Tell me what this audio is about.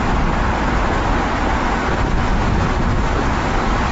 Sound effects > Natural elements and explosions
Walking on a stormy night, recorded using a TASCAM DR-05X